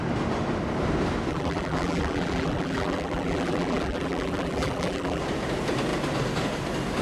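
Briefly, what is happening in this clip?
R142 subway train running along an elevated steel structure as it arrives: a loud, steady rumble with wheels clacking over the rail joints.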